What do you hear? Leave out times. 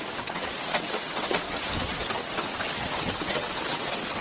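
Heavy rain mixed with hail falling on pavement and foliage: a steady, dense hiss made of countless tiny impacts.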